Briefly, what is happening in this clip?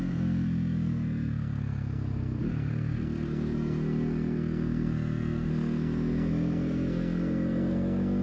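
Ducati Hypermotard 950 SP's L-twin engine under way. The revs climb and fall several times as the rider accelerates and eases off.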